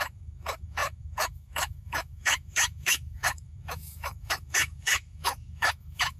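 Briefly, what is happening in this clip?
Wild animal calls from the surrounding forest.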